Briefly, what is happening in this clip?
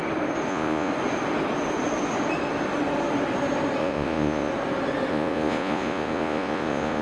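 Metro train running into an underground station along the platform. The wheels and running gear keep up a steady rumble, with faint whining tones over it.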